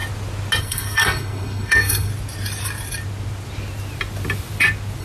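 Metal spoon stirring melted oils and butters in a small stainless steel pot, clinking against the pot's side and bottom: a few sharp clinks in the first two seconds, strongest about two seconds in, and lighter ones near the end.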